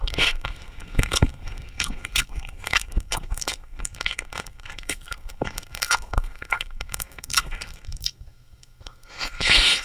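Wet mouth sounds right against the ear of a 3Dio FS binaural microphone: ASMR ear licking and nibbling, a run of irregular sharp, moist clicks. The clicks thin out near the end, followed by a short breathy burst.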